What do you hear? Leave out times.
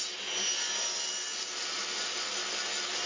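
Table saw running with a steady whine while its blade cuts strips of wood fed through a miter sled. The sound is broken by several sudden short drops.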